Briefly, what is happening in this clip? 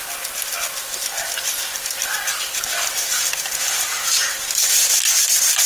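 Wax crayon scratching back and forth on a coloring book page.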